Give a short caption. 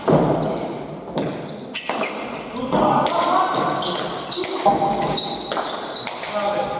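Hand pelota rally.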